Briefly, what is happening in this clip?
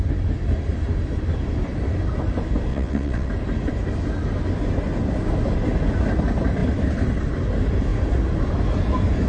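Freight train of steel hopper cars rolling past close by: a steady low rumble of wheels on rail with clickety-clack over the joints.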